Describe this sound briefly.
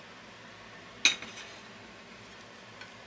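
Kitchenware being handled.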